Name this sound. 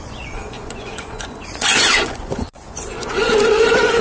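RC car motor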